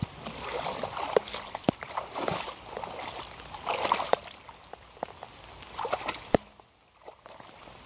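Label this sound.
boots in puddle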